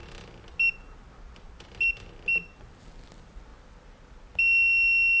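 Touchscreen keypad of a fingerprint smart door knob beeping: four short, high beeps as keys are pressed, then one long steady beep from the lock as the passcode is rejected as wrong.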